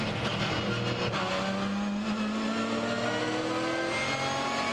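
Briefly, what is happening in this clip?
BMW S50B32 3.2-litre straight-six of a 1996 M3 E36 race car, heard from inside the cabin, accelerating hard at racing revs.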